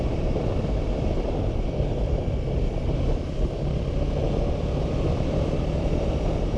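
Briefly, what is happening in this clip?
Steady rush of wind over the camera microphone on a moving Yamaha R3 sport bike at road speed, with the bike's 321 cc parallel-twin engine running underneath as a low drone.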